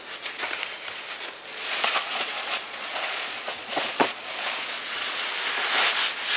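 Close rustling of clothing and handling noise, swelling twice, with scattered light clicks and taps.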